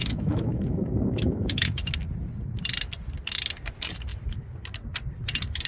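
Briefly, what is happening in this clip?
Socket ratchet clicking in quick runs as the rocker assembly bolts are worked loose a little at a time, with wind rumbling on the microphone.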